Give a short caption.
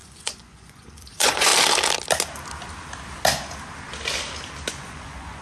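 Fresh hazelnuts being husked by hand: crackling and rustling of the green leafy husks as they are torn away, with several sharp clicks of nuts knocking together or dropping into a bowl.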